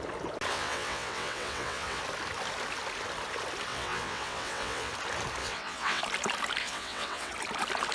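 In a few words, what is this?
water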